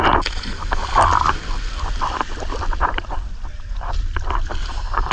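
Sea water lapping and splashing at the surface beside a dive boat as scuba divers jump in, with irregular splashes and crackles over a steady low rumble.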